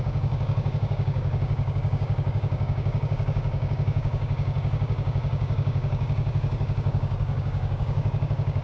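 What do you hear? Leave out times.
Yamaha MT-03's 321 cc parallel-twin engine idling.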